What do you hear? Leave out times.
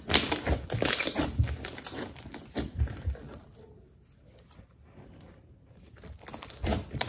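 Thick glossy slime being squeezed, poked and stretched by hand, giving dense crackling and squishing.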